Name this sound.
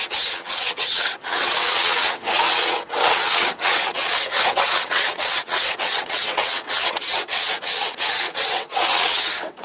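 sandpaper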